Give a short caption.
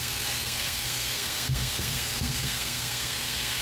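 Sliced smoked turkey sausage sizzling steadily in a skillet, stirred with a spatula that knocks against the pan a few times. The cook takes the sizzling as the liquid cooking out of the sausage as it chars.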